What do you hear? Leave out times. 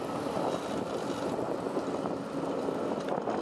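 Fendt 936 Vario tractor's six-cylinder diesel engine working under load as it pulls an eight-furrow reversible plough past.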